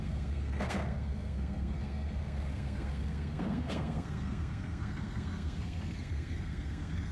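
Heavy vehicle and machinery engines running steadily at a low hum, with two short hissing whooshes, one about half a second in and one about three and a half seconds in.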